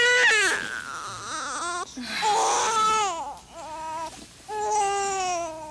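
Infant crying: a series of about five long wails, the first one the loudest.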